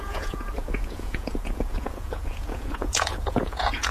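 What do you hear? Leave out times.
Close-miked eating sounds: a person biting into and chewing a golden bread bun, with irregular wet mouth clicks and light crackles from the crust.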